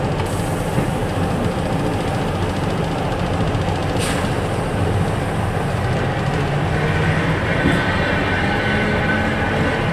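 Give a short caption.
Small DB class V 36 diesel shunting locomotive running with a steady engine rumble.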